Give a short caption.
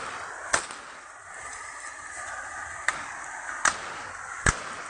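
Bamboo leaves and stems rustling and brushing as someone pushes through a dense thicket, with several sharp cracks or taps scattered through it.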